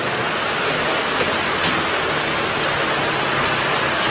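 Steady outdoor background noise: an even hiss with a faint low hum underneath and no clear single event.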